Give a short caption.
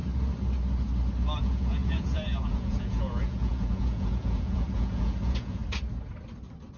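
Twin-turbo destroked 6-litre V8 of a 1957 Chevy pickup running with a steady low rumble, heard from inside the cab.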